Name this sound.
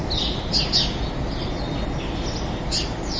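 bird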